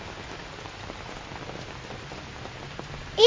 Van der Helstplein, Amsterdam, Nederland - Onder de paraplu/ Underneath the umbrella
(description in English below)
Door de harde regen was het erg rustig op straat, des te mooier klonk het getik van de regen onder de parasol waar we moesten schuilen.
Because of the hard rain it was very quiet on the streets, the better the sound of the ticking rain underneath the umbrella where we had to take shelter.